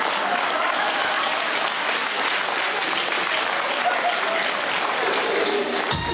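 Audience applauding steadily. Near the end a backing track with a bass beat comes in.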